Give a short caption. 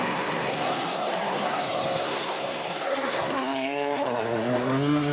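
Volkswagen Polo R WRC's turbocharged four-cylinder rally engine at full pace, its pitch climbing and falling through the gears.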